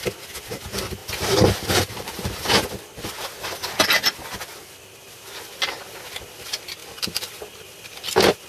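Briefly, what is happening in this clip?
Bench handling noises: scattered clicks, taps and knocks as gloved hands cut at a thick insulated cable with a knife and feed it through a square steel tube.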